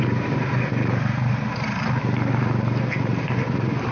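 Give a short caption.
Domestic cat purring steadily while it grips and play-bites a person's hand.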